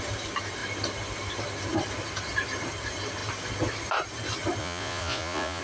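Gas stove burner running with a steady hiss and low hum under a covered stainless-steel pot of soup that is coming to the boil, with scattered faint ticks and one sharper click about three and a half seconds in.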